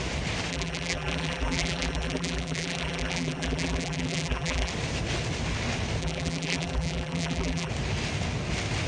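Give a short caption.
Steady rushing noise of a vehicle driving at highway speed through a rainstorm, heard inside the cabin: rain on the body and windshield and tyres on wet pavement, with a constant low rumble.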